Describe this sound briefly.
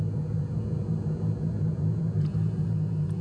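Steady low mechanical drone, loud and unchanging, with a few faint clicks.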